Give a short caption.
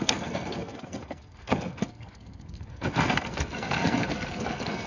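Battery-powered ride-on toy car (Power Wheels Halo Warthog) driving over a dirt path: its electric drive motors and gearboxes whine while the plastic wheels rumble and crunch over dirt and small stones.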